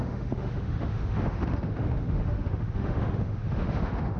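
Royal Enfield Interceptor 650's parallel-twin engine running steadily while the motorcycle cruises, with wind rushing over the microphone.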